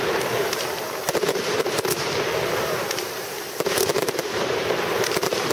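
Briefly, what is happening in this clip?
Fireworks display: aerial shells bursting in rapid succession over a dense, continuous crackle.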